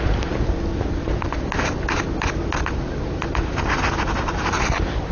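Wood fire crackling inside a small prototype backpacking wood-burning cook stove: scattered, irregular sharp pops and snaps.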